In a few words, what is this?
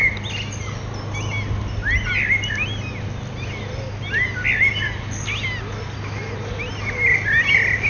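bird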